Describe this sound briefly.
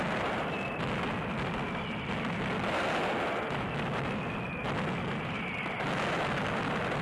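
Mascletà: a loud, unbroken barrage of firecrackers going off overhead, the bangs merging into one continuous roar, with a few brief whistles from whistling firecrackers over it.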